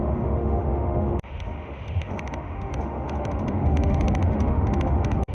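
Steady low rumble of a moving bus heard from inside the cabin, with a run of quick light rattling clicks in the middle. The sound breaks off abruptly twice.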